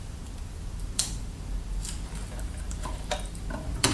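Hands handling a small amplifier circuit board and its wires, making a few faint scattered clicks and light rustles, with a short cluster of clicks near the end as the board is pressed onto the intercom speaker panel with an adhesive pad.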